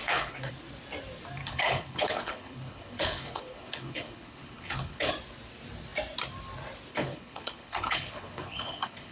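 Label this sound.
computer keyboard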